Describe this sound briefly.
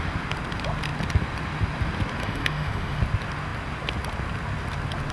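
Low, steady hum from parked electric locomotives, with scattered faint ticks of heavy wet snow falling.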